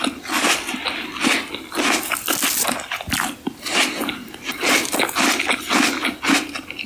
Sound effects > Human sounds and actions
Food - Eating a fruit
Eating an apple in ASMR style. The apple's skin is thick, which creates cracking sounds. * No background noise. * No reverb nor echo. * Clean sound, close range. Recorded with Iphone or Thomann micro t.bone SC 420.
Adam, apple, asmr, bite, biting, chew, chewing, crunch, crunching, eat, eating, Eve, figg, food, fruit, health, healthy, kitchen, miam, mouth, munch, munching, nature, picnic, snack, teeth, yum, yummy